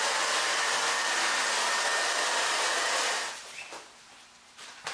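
Handheld hair dryer with a diffuser blowing steadily, switched off a little over three seconds in. Faint rustling and knocks follow as the rubberised fabric waders are lifted and turned over.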